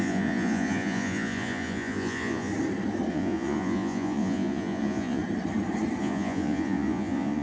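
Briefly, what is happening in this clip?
Gas torch burning steadily as it singes a pig's hide.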